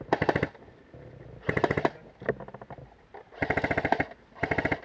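Airsoft electric rifle (AEG) firing six short full-auto bursts, each a rapid string of clicks lasting under half a second, with brief pauses between them.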